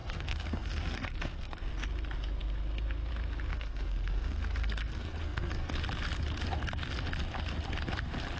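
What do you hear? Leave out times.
Leisure kart running on a wet track: a steady wash of rain and spray noise full of small crackles and clicks, with a heavy low rumble of wind on the microphone and the engine's note faint beneath it, rising and falling.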